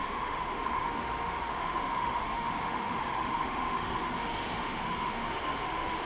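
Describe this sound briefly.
Elizabeth line Class 345 electric train heard from inside a carriage: a steady running rumble that grows louder as the train picks up speed.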